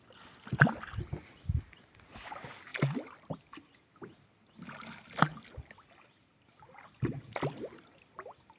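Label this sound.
canoe paddle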